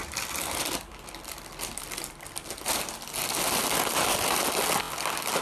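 Foil balloon crinkling and rustling as it is handled and squeezed while helium is drawn from it. It is louder from about halfway through.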